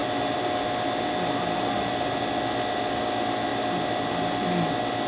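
A steady electrical hum with hiss, unchanging throughout, and a few faint, brief voice sounds over it.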